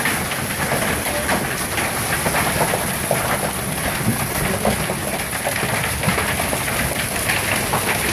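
Hailstorm: a steady, dense clatter of many small hailstones hitting the house and the ground, many quick clicks over a constant hiss.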